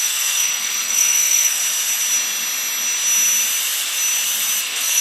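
Handheld craft heat tool (embossing heat gun) blowing steadily: a loud fan hiss with a thin high whine, drying wet ink on watercolour card. It cuts off right at the end as it is switched off.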